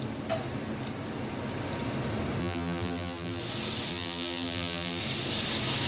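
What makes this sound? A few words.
frying pan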